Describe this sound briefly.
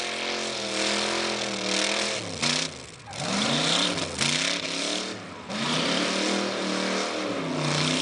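Chevy 400 small-block V8 held at high revs during a burnout, rear tyres spinning with a steady hiss.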